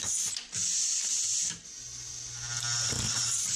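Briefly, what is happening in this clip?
C. Davis GWT 302C automated crimping machine cycling: sharp mechanical clacks of the crimp head closing on mil-spec contacts.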